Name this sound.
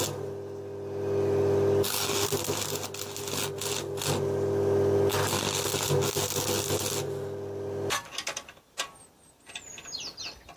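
welder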